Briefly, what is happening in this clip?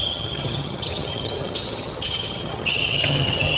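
Basketball shoes squeaking again and again on the court floor as players cut, stop and change direction during a passing drill, with a few dull thumps of feet and the ball.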